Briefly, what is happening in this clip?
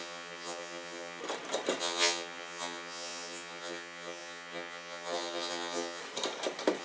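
Steel rod-end joints, nuts and a steel tie rod clinking and tapping as they are handled and fitted to a steering arm at the wheel hub, in irregular, scattered knocks.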